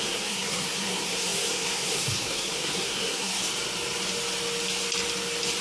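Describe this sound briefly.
A steady electrical hum from a running motor-driven appliance, with faint soft clicks and rustles from hands rubbing salt into halved bitter gourds.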